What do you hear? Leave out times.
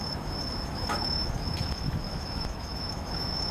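Bell crickets (suzumushi) singing: a high, evenly pulsed trill that keeps up without a break, over a steady low rumble.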